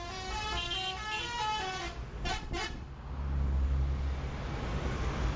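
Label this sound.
bus horn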